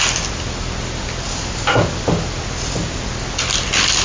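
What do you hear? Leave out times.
Raw mutton pieces being pressed and arranged by hand in a large earthenware clay pot: a few short bursts of wet handling and the meat rubbing and knocking against the pot's sides.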